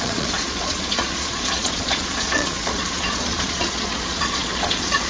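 Carrot pieces frying in hot mustard oil with ground spices: a steady sizzle, with small scattered clicks and scrapes of a ladle stirring them in the pan.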